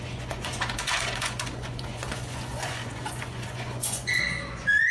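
German Shepherd puppy eating dry kibble from a plastic bowl: a run of small crunches and clicks. Near the end a loud, high-pitched, wavering squeal cuts in.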